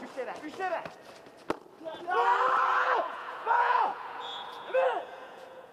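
Men's shouts at a karate kumite bout. A single sharp thump comes just under one and a half seconds in, then one drawn-out shout and two shorter ones follow.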